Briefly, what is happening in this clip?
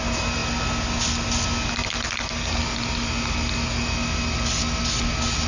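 VHT aerosol spray paint can.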